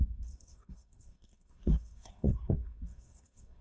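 Marker pen writing on a whiteboard: short, intermittent strokes of the tip on the board, with a few louder strokes and a brief squeak about two to three seconds in.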